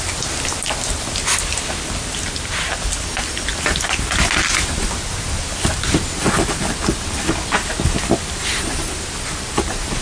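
Pets moving about: scattered small taps, scuffs and rustles of paws and claws on a cork floor and on a fabric pet bed, with one louder scraping rustle about halfway through.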